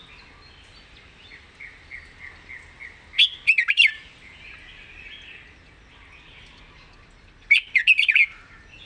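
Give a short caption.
Caged red-whiskered bulbul singing.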